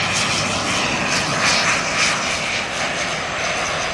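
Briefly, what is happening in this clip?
ATR 72-600 turboprop airliner on landing approach passing low, its two Pratt & Whitney PW127-series engines and propellers running with a steady drone.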